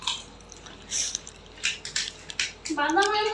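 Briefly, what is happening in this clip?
Scattered sharp, crisp clicks and cracks of hollow fried puris being poked open and dipped into spiced water, with a few drips.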